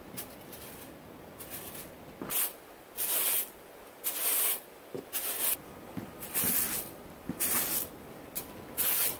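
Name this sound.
broom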